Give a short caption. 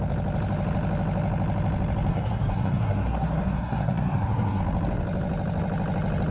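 A fishing boat's diesel engine running steadily.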